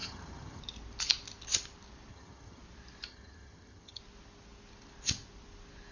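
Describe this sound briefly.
Handheld lighter being clicked repeatedly: a handful of sharp clicks.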